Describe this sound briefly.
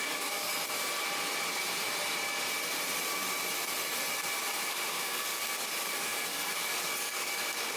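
Steady workshop machine noise: a continuous hiss with a high, unchanging whine, level throughout.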